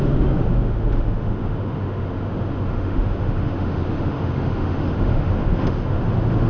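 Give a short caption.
A motor vehicle running with a steady low rumble and road noise.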